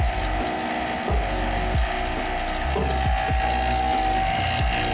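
HVAC vacuum pump running steadily while pulling a vacuum on a mini-split's refrigerant lines: a constant hissing rattle with a steady mid-pitched whine. A couple of short knocks from handling the gauge-manifold valves come through it.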